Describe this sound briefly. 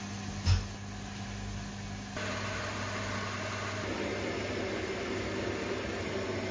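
Kitchen cooking sounds: a soft sizzle of food frying in a steel pan over a steady low hum.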